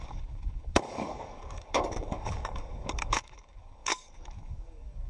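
Semi-automatic AR-style rifle firing single shots at irregular intervals, about six sharp cracks spaced roughly a second apart. The shooter's gear and gravel rustle in the first second.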